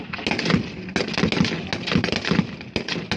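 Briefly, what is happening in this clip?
Rifle gunfire from several shooters: many sharp shots in an irregular stream, often in quick pairs and clusters that overlap, with brief lulls between them.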